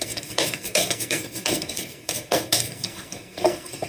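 A thin polythene bag crinkling and crackling in quick, irregular snaps as it is handled and spread flat on a countertop.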